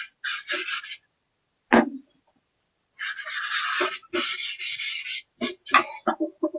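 Drawing strokes on a sheet of newsprint: a few quick scratchy strokes, a sharp knock about two seconds in (the loudest sound), then two longer rubbing strokes, followed by short scrapes.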